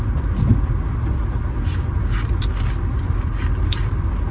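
Steady low rumble inside a car's cabin, with a few faint, brief sips through a drinking straw.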